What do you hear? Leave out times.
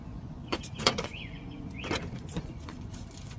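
Potting soil mixed with small stones being dropped into a small glass jar: scattered gritty clicks and taps against the glass.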